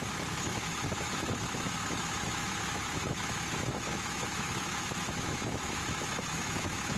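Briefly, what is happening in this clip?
Vehicle engine idling steadily, with the air conditioning running while refrigerant is charged through the low-pressure side.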